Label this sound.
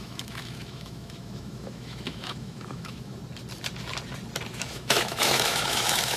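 paper napkin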